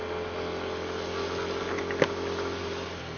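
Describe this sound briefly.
Motor scooter engine running steadily.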